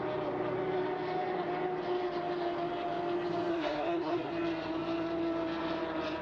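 Class 1 offshore racing powerboat engines droning steadily at speed, the pitch sinking slowly as the boat runs away.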